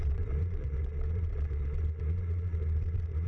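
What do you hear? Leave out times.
Steady, loud rumble of wind buffeting and road vibration picked up by a handlebar-mounted camera on a road bike rolling along a paved path.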